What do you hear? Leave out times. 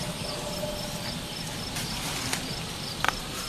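Insects trilling steadily in an even, fast pulse over a low outdoor hum, with scattered sharp clicks and a few brief chirps.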